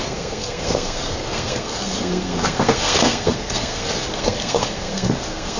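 A cardboard shipping box being handled and its flaps opened, making scattered light knocks and cardboard rustles. A pigeon coos once about one and a half seconds in.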